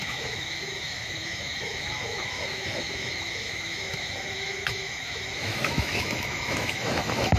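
Insects trilling steadily, with a faint run of short, evenly repeated low calls through the first half. A single sharp click comes about four and a half seconds in, then rustling and a few louder knocks near the end.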